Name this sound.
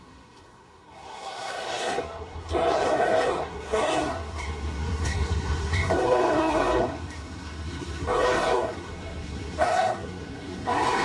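train horn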